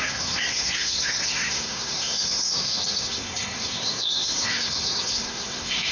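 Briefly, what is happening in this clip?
Songbirds singing.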